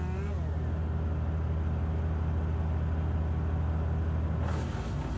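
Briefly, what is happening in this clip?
6-inch Wallenstein wood chipper running with its engine at speed while brush and branches are fed in. The engine note dips and recovers as it takes the load, over bursts of wood being shredded.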